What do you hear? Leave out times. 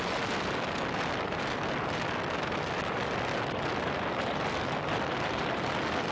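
A BMW motorcycle riding steadily along a gravel road, heard as a constant rush of wind on the bike-mounted camera's microphone over the engine and the tyres on loose gravel.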